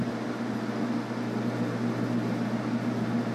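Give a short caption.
Metal lathe running with its four-jaw chuck spinning.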